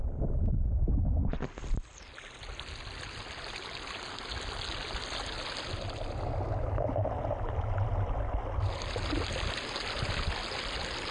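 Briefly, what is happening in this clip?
Hot-spring water running and splashing over a mossy rock.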